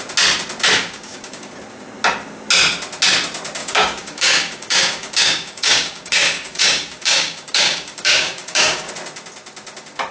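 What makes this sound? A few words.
hammer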